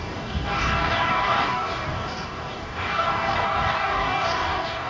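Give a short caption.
A diesel locomotive's multi-chime air horn sounding from a distance in a series of long blasts, each a chord of several tones.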